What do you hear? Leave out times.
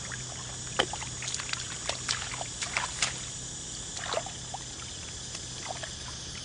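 Hands and bare feet splashing and squelching in shallow muddy water, in scattered small splashes and knocks, over a steady high hiss.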